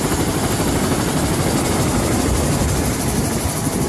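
Helicopter running on the ground close by, a loud, steady engine and rotor noise.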